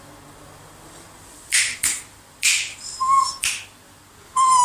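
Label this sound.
finger snapping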